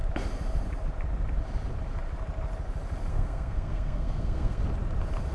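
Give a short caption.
A Honda Grom's small single-cylinder engine running steadily at riding speed, with wind rushing over the helmet-mounted microphone.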